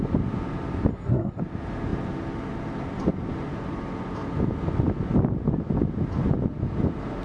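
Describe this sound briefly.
Passenger ferry's engines and deck machinery running with a steady drone and hum while the ship comes alongside the wharf, with a few knocks.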